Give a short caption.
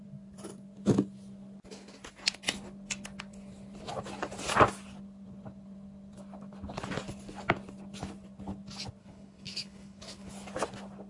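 Pages of a thick paperback question book being handled and turned: irregular short rustles and swishes of paper.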